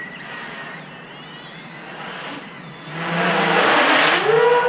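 MaydayQuadWorks Patriot X, an 800 mm X-Class racing quadcopter on a 12S pack, flying: its motors and propellers whine, sliding up and down in pitch. About three seconds in it passes close, swelling into a loud rush of prop noise that peaks about four seconds in and then falls away.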